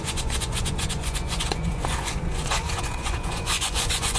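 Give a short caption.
Sandpaper rubbed rapidly back and forth over rusty metal.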